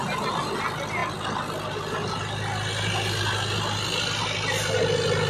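Sonalika tractor's diesel engine running steadily under load as it drives a rotavator through a wet paddy field, a low steady hum that grows a little stronger near the end.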